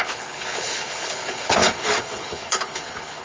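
A few short knocks and clunks, the loudest about two seconds in, from a power inverter's casing being handled and set against the plywood wall of a battery box.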